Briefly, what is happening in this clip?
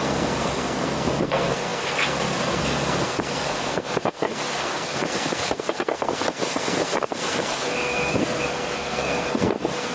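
Hurricane wind and driving rain.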